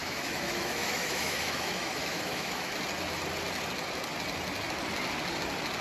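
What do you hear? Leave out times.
HO scale model trains running on the layout's track.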